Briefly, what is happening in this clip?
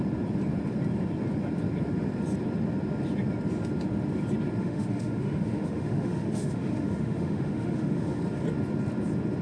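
Cabin noise of an Airbus A220-300's Pratt & Whitney PW1500G geared turbofans at takeoff thrust, heard from inside the cabin: a loud, steady, deep rush through the takeoff roll and liftoff into the climb.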